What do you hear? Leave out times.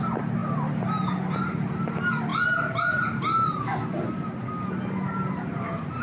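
Four-week-old chocolate Labrador puppies whimpering and yipping: short, high, arching whines in clusters.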